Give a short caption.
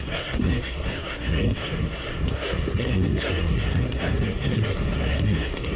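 Mountain bike ridden fast over a dirt forest trail: wind buffeting the camera microphone over the rumble of the tyres.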